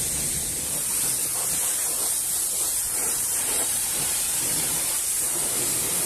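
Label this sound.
pressure washer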